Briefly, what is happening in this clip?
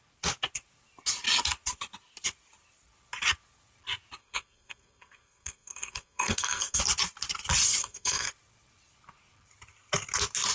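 Scissors snipping the corners off a thin paperboard box: short, separate crisp cuts and crackles of card.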